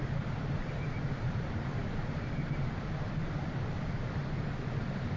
Unnamed Road, Šumiac, Slovakia - Dawn Chorus in National Park Muránska Planina, Slovakia
Dawn chorus at Trsteník valley in National Park Muránska Planina.
12 May 2019, 03:00